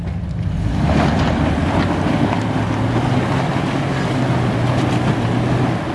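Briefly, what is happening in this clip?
Jeep Wrangler engine running at a low steady speed.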